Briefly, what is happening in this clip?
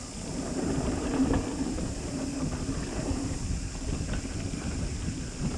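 Mountain bike rolling fast over a hard-packed dirt and gravel trail: steady tyre noise with small knocks and rattles from the bike, and a constant hiss of wind on the microphone.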